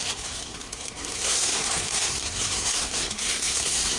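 Parchment paper crinkling and rustling as a freshly baked loaf is lifted out of the Dutch oven by it, getting louder about a second in.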